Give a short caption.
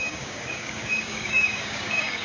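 Street traffic running steadily.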